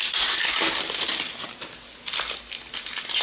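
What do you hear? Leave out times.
Foil wrappers of 2019 Panini Elite Extra Edition baseball card packs being torn open and crinkled by hand.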